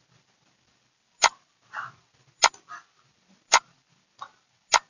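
Computer mouse clicking: four sharp single clicks roughly a second apart, each followed about half a second later by a fainter, duller click.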